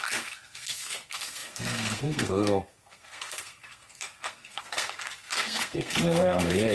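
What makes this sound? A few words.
paper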